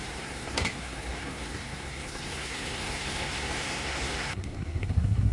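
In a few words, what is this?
deep frying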